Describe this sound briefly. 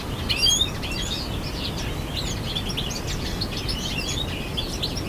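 Small aviary songbirds chirping and twittering continuously, many short high calls overlapping.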